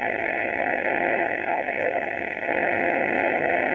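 A VHF FM amateur radio downlink from the International Space Station plays over loudspeakers: heavy, steady radio hiss in a narrow telephone-like band, with the astronaut's voice faint and buried in the noise as he answers the ground station's call sign. The transmission cuts off abruptly at the very end.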